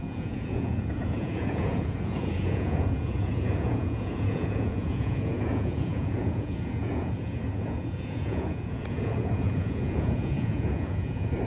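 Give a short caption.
Double-stack intermodal freight cars rolling past at close range: a steady loud rumble of steel wheels on rail, with rapid clicking as the wheels cross rail joints.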